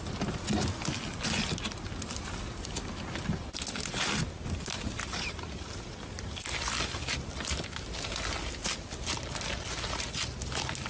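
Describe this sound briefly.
Slime being stretched, poked and pressed by hands.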